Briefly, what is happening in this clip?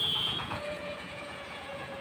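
Passing vehicle noise.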